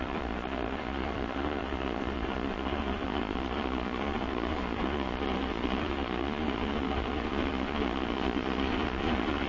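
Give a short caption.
Steam locomotive hauling a short freight train of box vans, its working exhaust growing steadily louder as it approaches.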